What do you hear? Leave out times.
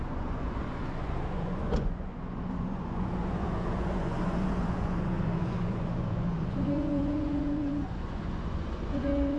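A vehicle running, with steady engine and road rumble.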